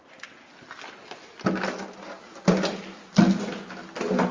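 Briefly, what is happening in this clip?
Footsteps going down a flight of stairs.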